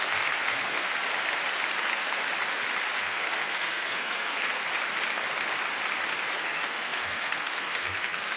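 Steady applause from a large seated audience in a hall: many people clapping together in one sustained round.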